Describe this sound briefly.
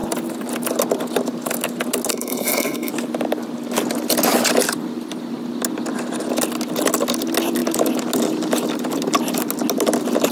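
Small clicks, taps and rattles of hand work on a car's steering column: a screwdriver knocking against the plastic column shroud, and the plastic clock spring being handled and seated. A faint steady hum lies underneath.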